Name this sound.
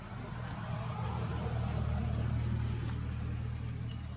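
vehicle engine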